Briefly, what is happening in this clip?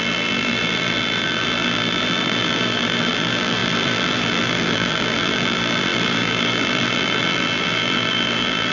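1996 Walter Helitronic CNC tool and cutter grinder running its warm-up program, spindle at 2,000 RPM while the axes move: a steady machine whine made of several high tones.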